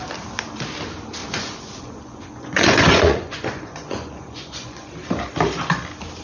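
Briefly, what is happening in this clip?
Cardboard box rustling and scraping as its cut flap is handled.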